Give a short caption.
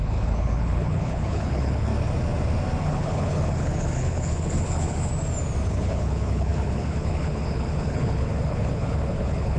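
Volvo D7C diesel engine of a Volvo B7TL double-decker bus running under way, heard from inside the passenger saloon as a steady low drone.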